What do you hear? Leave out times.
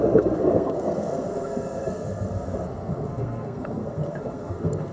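Underwater ambience picked up by a camera on a reef.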